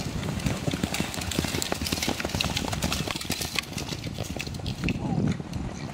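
Hooves of horses cantering on soft, wet turf, a quick run of dull thuds as riders come over a stone wall one after another and canter past.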